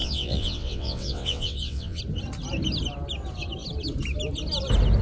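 A flock of young chicks peeping: a rapid, continuous stream of short, high, falling cheeps that stops about four and a half seconds in.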